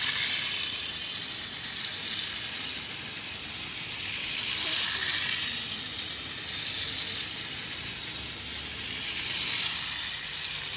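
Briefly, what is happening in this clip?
Battery-operated toy train running round a plastic track: its small electric motor and gears whirring and its wheels clattering on the rails.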